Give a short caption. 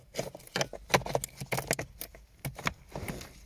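Hands working among the plastic parts under a car's dashboard.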